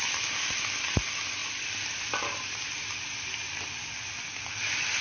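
Grated beetroot sizzling as it fries in hot oil in a kadai. The sizzle swells again near the end as the ladle stirs it, with a couple of sharp knocks of the ladle against the pan.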